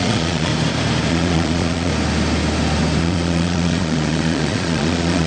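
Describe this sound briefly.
Small aircraft's engine and propeller droning steadily, heard from inside the cabin.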